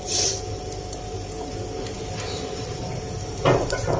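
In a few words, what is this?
cookware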